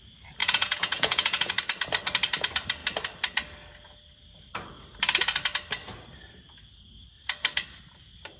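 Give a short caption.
Hand-cranked cable winch ratcheting as it hauls up a hog trap's gate.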